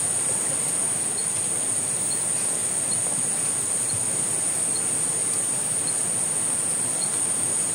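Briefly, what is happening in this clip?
Steady high-pitched drone of forest insects.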